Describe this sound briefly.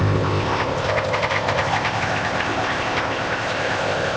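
Vehicle engine running under way, heard from inside the cab.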